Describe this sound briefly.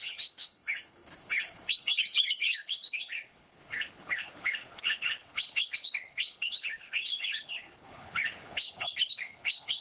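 A young red-whiskered bulbul singing.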